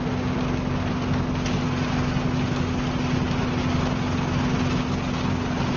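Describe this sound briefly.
Rubble Master RM 100GO! mobile impact crusher and its screening plant running under load while crushing asphalt: a loud, constant machine drone with a steady low hum.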